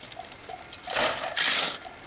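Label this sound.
knocking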